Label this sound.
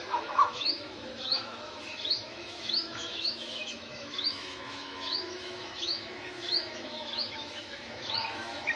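bird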